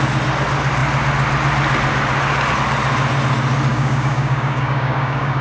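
A car engine idling, a steady low drone with no change in pitch.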